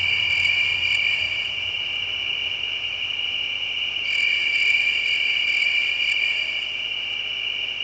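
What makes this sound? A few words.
insects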